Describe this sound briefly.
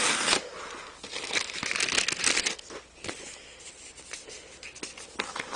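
Paper envelope being torn open and handled.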